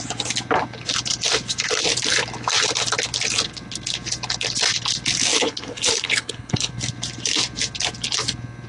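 A 2014 Topps Museum Football cardboard mini box being opened and its trading cards slid out and shuffled by hand: a quick run of papery rustles, scrapes and clicks of cardboard and card stock that dies down near the end.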